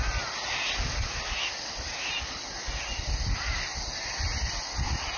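Crow cawing several times, faint, over low rumbling on the microphone.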